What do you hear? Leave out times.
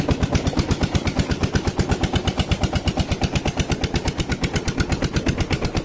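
Tubewell pump engine running steadily with a fast, even knocking beat, and water gushing from its outlet pipe.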